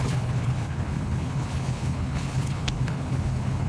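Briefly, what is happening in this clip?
Gloved hands working garden soil while sowing seeds: faint scattered rubs and ticks over a steady low hum.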